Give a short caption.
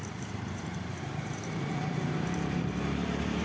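Motor scooter engines running while riding along a paved road, with road noise throughout.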